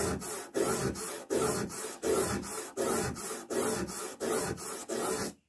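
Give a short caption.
Sandpaper on a flat bar rubbed by hand over a rusty steel bayonet blade. A few light clicks come first.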